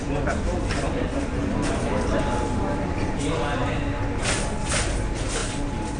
On the Femern Bælt, a strait separating Germany (town Puttgarden) to Denmark (town Rødby). The link is made by a ferry. Walking into the boat, some various sounds of the rooms. All the bottles placed in the shops vibrate !